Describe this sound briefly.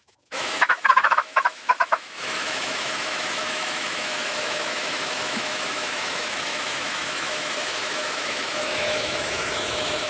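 Corded DEXP 1000 W handheld vacuum cleaner running.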